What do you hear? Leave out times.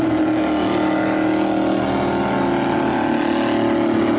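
Big-engined mud bog trucks on paddle tires running hard through a deep mud pit, engines revving continuously with the pitch sagging and climbing again several times as the tires dig and bog in the mud.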